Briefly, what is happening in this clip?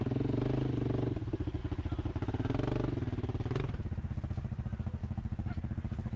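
ATV engine revving under load as the quad is driven to get it out of deep mud.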